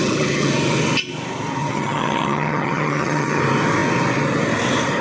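A vehicle engine running close by, steady and loud, with a faint steady whine, briefly dropping off about a second in.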